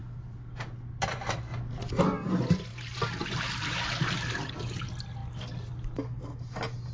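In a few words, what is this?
kettle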